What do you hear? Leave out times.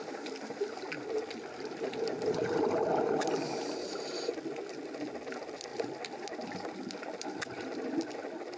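Scuba diver's breathing heard underwater through the regulator.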